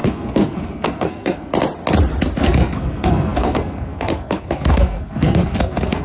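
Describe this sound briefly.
Fireworks display: volleys of bangs from rockets and bursting shells.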